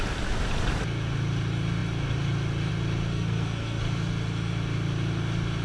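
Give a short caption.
Motorboat engine running under way at speed: a steady, even drone.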